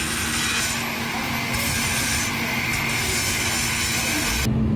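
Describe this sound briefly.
Electric arc (stick) welding on a steel truck leaf spring.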